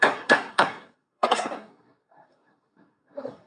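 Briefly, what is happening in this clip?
Hammer striking a steel bus door hinge clamped in a bench vise, driving a new brass bushing into it. Two single blows.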